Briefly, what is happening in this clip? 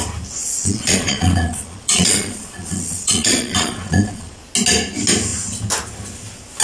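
A metal slotted spoon clinking and scraping against a glass bowl and plates as syrup-soaked fried pastries are scooped out, with many short, sharp clinks and knocks at an uneven pace.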